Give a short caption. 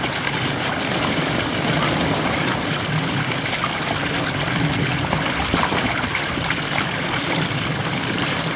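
Steady rushing background noise like running water, with a few faint short ticks.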